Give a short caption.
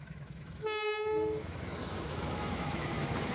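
Indonesian CC201 and CC203 diesel-electric locomotives hauling a long train of Pertamina tank wagons.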